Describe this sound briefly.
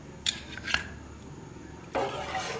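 A black ladle stirring and scraping thick green curry around a metal pot.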